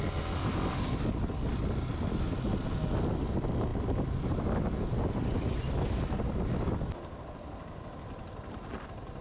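Motorcycle under way: engine running with wind and tyre rumble on a rough road. The noise drops suddenly about six and a half seconds in and carries on more quietly.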